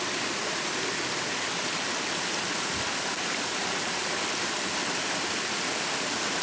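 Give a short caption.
Waterfall pouring down a rock face, a steady rushing and splashing of falling water that does not change throughout.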